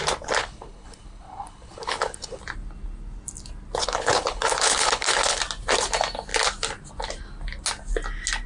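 Clear plastic packaging bag crinkling and crackling as it is handled, in irregular bursts that are busiest about halfway through.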